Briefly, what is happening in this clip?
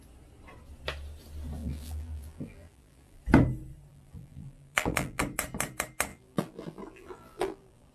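Kitchen handling sounds.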